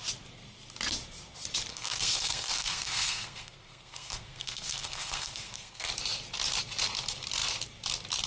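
Thin painted paper crinkling and rustling in irregular bursts as it is rubbed and pressed down onto a card cover with a flat wooden tool and by hand.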